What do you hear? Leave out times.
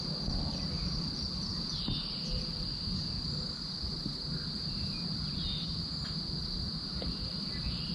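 Steady high-pitched chorus of insects, crickets or the like, over a low background rumble.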